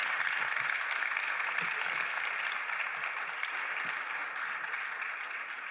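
Audience applauding, starting all at once and slowly fading away.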